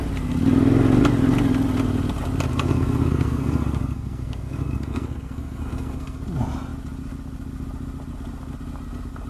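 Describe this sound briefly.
KTM 1090 Adventure R's V-twin engine running under way on a stony dirt track, with clatter from the rough surface.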